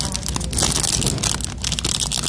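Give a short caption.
Clear plastic packaging crinkling as it is handled by hand: a packet of hair clips on a store peg, rustling in quick, irregular crackles.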